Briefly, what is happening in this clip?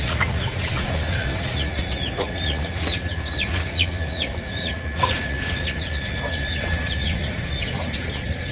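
Chickens calling in a yard.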